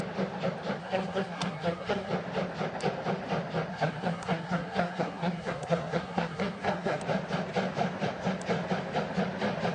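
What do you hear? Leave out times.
Steam locomotive hauling a heavy freight train.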